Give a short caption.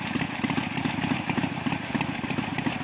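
1967 Harley-Davidson XLCH Ironhead Sportster's air-cooled V-twin idling steadily.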